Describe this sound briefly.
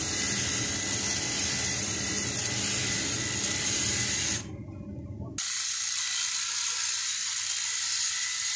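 Makita hedge trimmer running steadily as it cuts through leafy plants, a continuous buzzing motor with a steady high whine.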